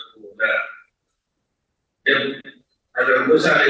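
A man's voice lecturing into a microphone in short phrases. It stops for about a second after the first second and again briefly before speech resumes at length near the end.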